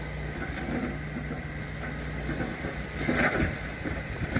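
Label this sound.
engine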